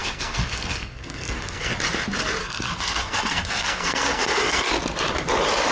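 Footsteps of a child running in sandals on a dirt road, coming closer and getting louder, with a couple of sharp clicks about three and a half seconds in and a rustling stretch near the end.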